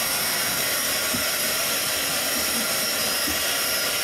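Craft heat gun running with a steady hiss of blowing air, drying paint on a freshly painted ornament.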